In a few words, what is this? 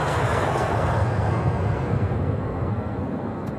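jet airliner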